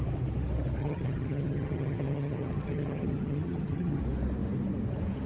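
A low, steady droning rumble with a few held deep tones coming and going.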